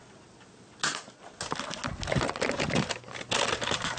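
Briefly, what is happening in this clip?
Rustling and scuffling handling noise: the recording phone being jostled and rubbed against clothing amid a scuffle.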